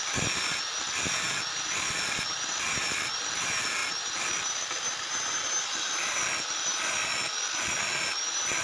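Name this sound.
angle grinder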